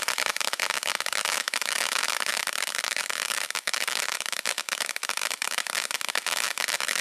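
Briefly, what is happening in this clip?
Consumer fireworks being fired.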